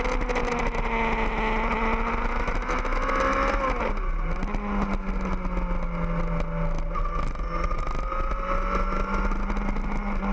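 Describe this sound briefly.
Kawasaki ZX-14R's 1441 cc inline-four engine under way.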